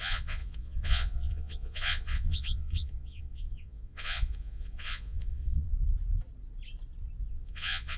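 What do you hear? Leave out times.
Small finches feeding in a seed tray right beside the microphone: a scatter of sharp taps and cracks as they peck and shell seed, over a low rumble of the feeder being jostled. A few faint short chirps come through as well.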